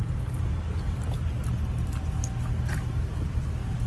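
Steady low background rumble, with a couple of faint clicks.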